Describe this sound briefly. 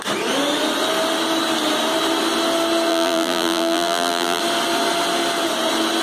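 Mixer grinder's brushed universal motor running at speed with no jar fitted, a steady high whine, on a test run after repair.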